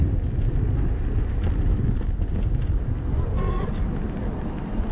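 Wind buffeting the action camera's microphone while riding an electric scooter at about 11 km/h, with a steady low rumble of small tyres over paving and a few short knocks from bumps in the pavement.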